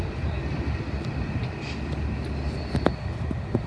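Low, steady rumble of a Long Island Rail Road diesel train at the station, with two short sharp clicks near the end.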